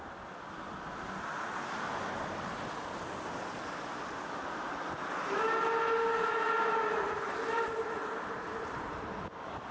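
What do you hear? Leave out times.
Steam locomotive 50 3648, a two-cylinder 2-10-0 of German class 50, approaching under steam with a steady hiss of steam from its cylinders.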